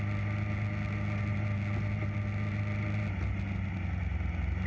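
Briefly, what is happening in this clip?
Sport motorcycle engine idling steadily close to the microphone.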